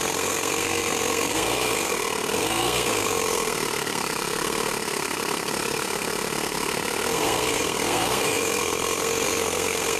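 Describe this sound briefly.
Miniature two-cylinder four-stroke model engine starts up and runs.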